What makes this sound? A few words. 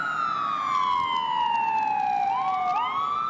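siren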